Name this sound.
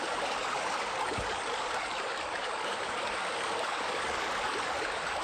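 waterfall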